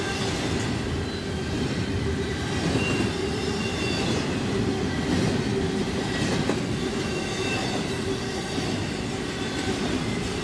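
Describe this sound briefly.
Double-stack intermodal well cars of a freight train rolling past: a loud, steady rumble with wheels clicking over rail joints and a thin steady squeal from the wheels.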